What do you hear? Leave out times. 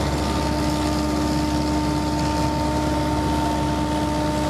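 TYMCO Model 600 regenerative air street sweeper at work, its engine and air blower running steadily with a hum of several steady tones.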